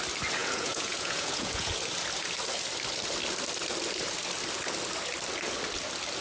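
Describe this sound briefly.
Waterfall water splashing and trickling onto granite rock.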